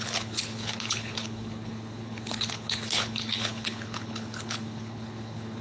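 A steady low hum with scattered small clicks and crackles over it.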